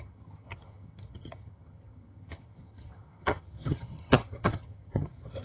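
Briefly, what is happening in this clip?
Claw hammer tapping rapidly on the ends of steel staples in a particleboard drawer side.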